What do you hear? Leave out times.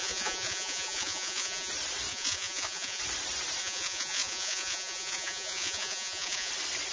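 Chicken breast frying in a pan of hot grease over medium-low heat: a steady, high sizzle.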